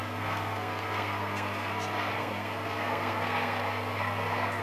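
Light high-wing propeller plane flying overhead, its engine and propeller giving a steady, even drone.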